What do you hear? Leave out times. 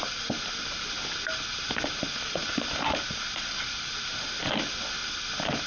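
Stiff woven plastic shopping bag crinkling and rustling in irregular bursts as a kitten squirms and paws inside it, over a steady hiss.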